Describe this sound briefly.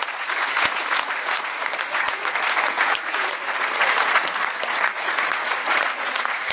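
A small group of people applauding, a steady patter of hand claps.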